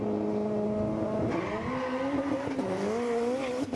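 Moskvitch drag car's engine held at steady revs on the start line, then launching about one and a half seconds in: the engine note climbs and wavers as the car accelerates away, with a brief break near the end.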